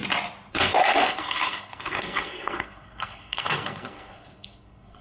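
Plastic parts of an LED ceiling light being handled on a workbench: the housing and diffuser knock and scrape. The loudest knock comes about a second in, followed by rustling, and a shorter burst of handling comes near four seconds.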